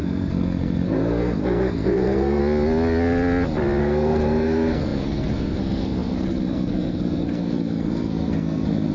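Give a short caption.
Pit bike's 160 cc KLX-type single-cylinder engine with a four-valve head, running under way.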